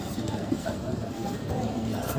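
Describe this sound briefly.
Voices talking and calling, with a few sharp thuds of footballs being kicked.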